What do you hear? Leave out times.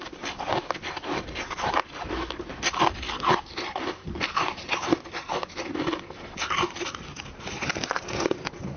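Close-miked crunching and chewing of soft shaved ice, a dense run of small crisp crackles with each bite.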